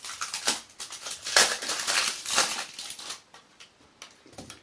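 Small plastic toy wrapper crinkling and rustling as it is handled and snipped open with scissors. The rustling comes in a run of short strokes through the first few seconds, loudest in the middle, and dies down to a few faint ticks near the end.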